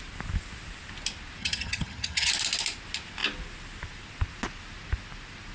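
Light mechanical clicks, scattered and irregular, with a short run of rapid clicking about two and a half seconds in.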